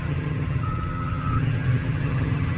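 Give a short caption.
Tractor engine working hard under load as it pulls the planter through a muddy hole, in danger of getting stuck.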